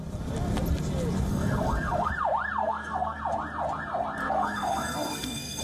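Emergency vehicle siren sounding a fast up-and-down yelp, about two and a half sweeps a second, starting about one and a half seconds in and stopping shortly before the end, over a noisy street background.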